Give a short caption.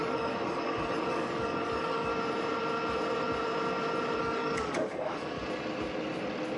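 Vertical milling machine spindle running steadily under power, driving a tap into a ½-inch head stud hole in an engine block.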